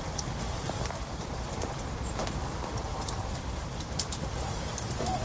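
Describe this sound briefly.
Wood fire burning in a fireplace, faint, with scattered small crackles over a low steady rumble.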